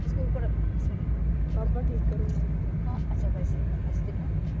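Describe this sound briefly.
Steady low rumble of a moving car heard from inside the cabin, with quiet voices talking over it.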